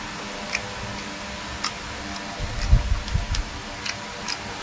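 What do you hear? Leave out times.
Close-miked eating of raw oysters: scattered wet clicks and smacks, with a few low thuds, over a steady low hum.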